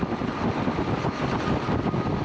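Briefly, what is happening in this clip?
Racing kart engine heard from the driver's seat, running hard with its pitch drifting up and down through the corners.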